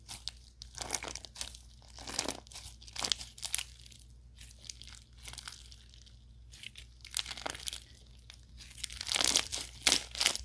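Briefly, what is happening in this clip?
Hands squeezing, pressing and stretching thick white slime, giving dense, irregular crackling and tearing sounds.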